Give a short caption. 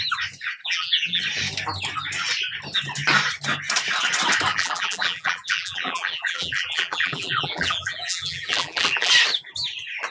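Rhode Island Red hens pecking and scratching at grated coconut pulp on a mat over a plastic slatted floor: a dense, uneven run of quick taps and scrapes.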